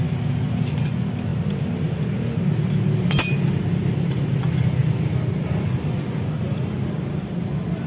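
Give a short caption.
A few sharp metal clinks from hand tools and a loose cam chain being handled on a dismantled motorcycle engine.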